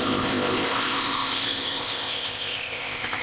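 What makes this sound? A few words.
orbital sander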